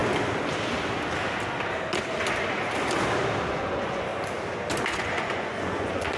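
Foosball table in play: the ball knocked about by the plastic figures on their steel rods, with a sharp knock about two seconds in and a quick run of knocks near the end, over a steady background noise.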